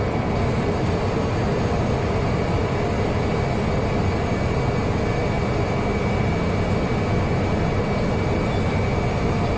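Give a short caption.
Cessna 208 Grand Caravan's PT6A turboprop engine and propeller running at high power during the takeoff, heard inside the cockpit as a steady, loud drone with a high whine.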